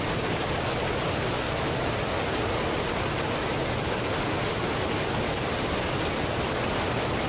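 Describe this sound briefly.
Mountain river rushing over a small waterfall and boulders: a steady, loud roar of water.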